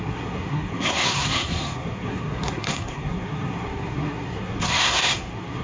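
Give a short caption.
Handling noise.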